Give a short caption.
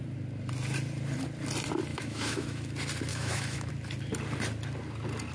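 Rustling and scraping in dry leaf litter and against wood as a person moves around and handles a freshly cut log, with a few sharp knocks.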